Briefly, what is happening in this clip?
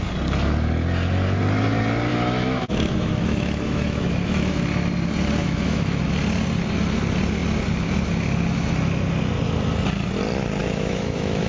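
Small single-cylinder mini motorcycle engines running under way.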